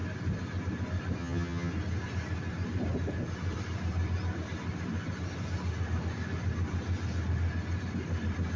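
Lobster boat's engine running steadily under way, a low drone with a fast flutter.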